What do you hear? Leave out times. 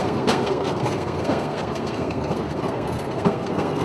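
Narrow-gauge forest railway train running, heard from an open passenger car: a steady rumble of wheels on rail with irregular clicks and clanks from the track and the car.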